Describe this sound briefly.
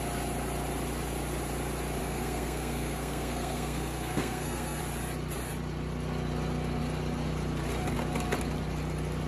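Firewood processor's small engine running steadily while the machine feeds, cuts and splits logs, with a few sharp knocks of wood and metal.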